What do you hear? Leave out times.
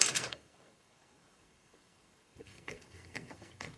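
A few light knocks and handling sounds.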